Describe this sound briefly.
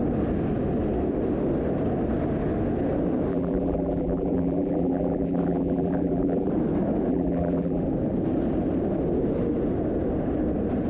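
Kumba, a B&M sit-down steel roller coaster, with its train running at speed along the track in a steady roar.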